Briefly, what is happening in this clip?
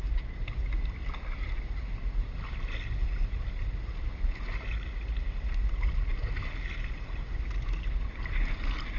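Kayak paddle strokes in the water.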